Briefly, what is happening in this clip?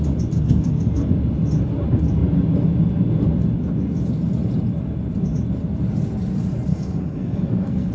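Steady low rumble of a moving train heard from inside the carriage, with a few faint ticks.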